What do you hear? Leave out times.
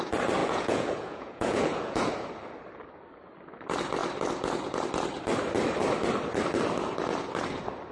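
Aerial fireworks firing in a series.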